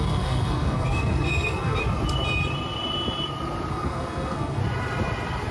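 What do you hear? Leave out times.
Busy city street traffic heard from a moving motorcycle: a steady engine and road rumble, with short vehicle horn honks several times.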